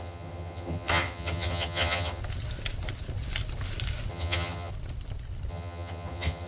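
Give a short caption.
Logs burning in a fireplace, crackling with scattered small pops over a low steady rumble.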